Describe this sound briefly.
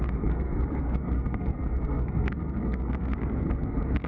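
Heavy wind buffeting on the microphone of a camera carried on a road bicycle at speed, with steady rumbling tyre and road noise under it.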